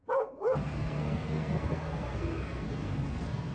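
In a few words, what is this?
dog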